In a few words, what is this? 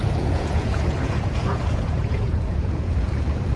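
waves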